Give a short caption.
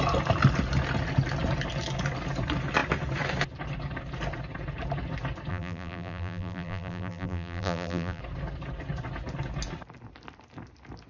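Liquid poured into a glass.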